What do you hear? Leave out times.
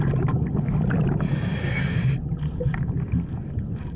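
Scuba diver breathing through a regulator underwater.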